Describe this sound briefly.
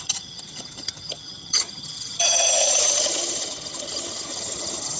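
Night insects chirring steadily on high tones, with scattered clicks and knocks of metal camp cookware being handled.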